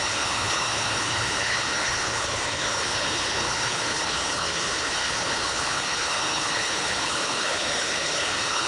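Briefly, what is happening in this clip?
Handheld hair dryer blowing steadily, a loud rushing of air with a faint high whine, heating leather to make it pliable.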